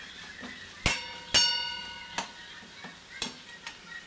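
A metal spatula knocking and scraping against a stainless-steel kadhai (wok) while stir-frying vegetables. Two loud clangs come about a second in, the second ringing on for most of a second, followed by a few lighter taps.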